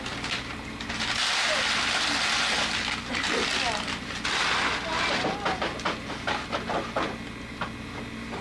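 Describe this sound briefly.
Wrapping paper rustling and tearing in repeated irregular bursts as Christmas presents are unwrapped, with a few short high voice-like calls in between.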